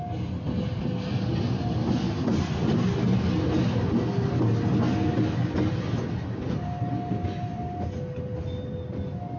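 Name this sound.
train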